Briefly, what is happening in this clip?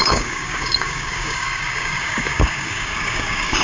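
A scuba diver breathing through a regulator underwater: about four breaths, each a bubbling gush of exhaled air and a hissing draw of air through the demand valve.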